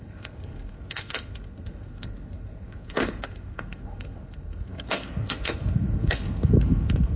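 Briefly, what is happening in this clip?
Wood fire burning in a domed masonry oven: irregular sharp crackles and pops from the burning logs.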